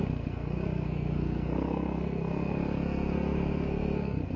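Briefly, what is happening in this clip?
Dirt bike engine running while riding a snowy trail, its pitch dipping and picking up again many times as the throttle is eased off and reopened.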